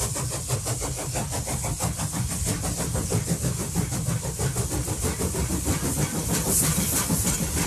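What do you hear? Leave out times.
Model train running on the layout track: rapid, steady wheel clicks over the rail joints with a low rumble underneath.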